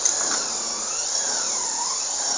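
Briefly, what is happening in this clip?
Taiwan-made wood spindle machine running steadily under its electric motor.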